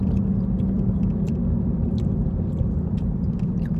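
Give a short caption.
Low rumble inside a car.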